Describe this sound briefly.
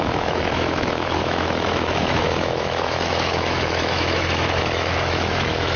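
Piston engine of a light propeller aircraft running steadily, a continuous low drone under a broad rushing noise.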